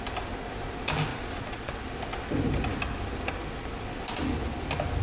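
Computer keyboard being typed on: a handful of separate, irregularly spaced key clicks.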